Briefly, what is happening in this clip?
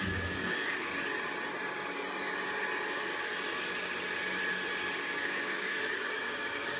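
Hoover Convertible 589 upright vacuum cleaner running steadily, a high motor whine over a rushing air noise, as it is pushed over carpet.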